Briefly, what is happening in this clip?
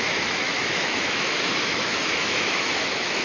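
A swollen beck in spate rushing over rocky rapids: a loud, steady sound of white water.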